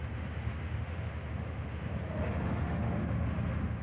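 New Harjendar Agro Rocket model paddy thresher running, a steady low mechanical drone as it blows out chaff.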